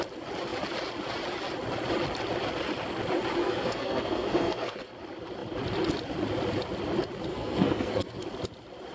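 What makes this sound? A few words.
wind noise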